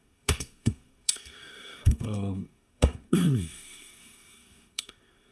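A few scattered keystrokes on a computer keyboard, with two short wordless voice sounds between them, the second falling in pitch.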